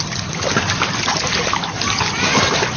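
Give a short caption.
Shallow sea water lapping and splashing close to the microphone, with many small trickling splashes.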